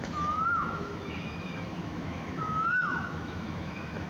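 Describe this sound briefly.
A bird calling faintly in the background.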